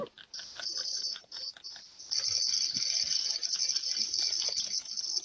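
Scattered quiet clicks and taps of a computer keyboard and mouse, over a faint high-pitched hiss that comes and goes at first and then holds steadily for the second half.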